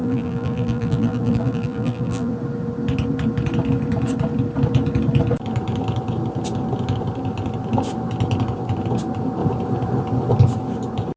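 Ballpoint pen writing in a paper notebook: faint, continuous scratching with small ticks and a sharper tap near the end. It cuts off suddenly just before the end.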